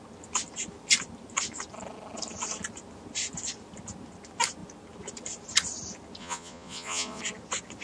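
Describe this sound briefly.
Six-day-old Entlebucher Mountain Dog puppies nursing.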